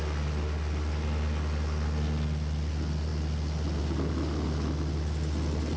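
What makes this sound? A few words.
light aircraft engine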